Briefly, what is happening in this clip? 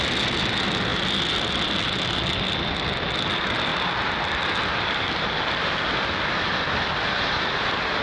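Falcon 9 rocket climbing away under its first stage's nine Merlin engines: a steady, even noise with no breaks.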